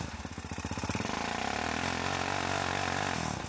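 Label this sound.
ATV engine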